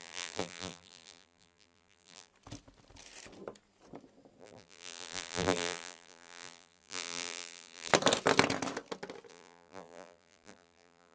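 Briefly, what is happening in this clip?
Plastic packaging crinkling and tearing in short bursts, with sharp clicks and taps in between, as small purchases are unwrapped and handled.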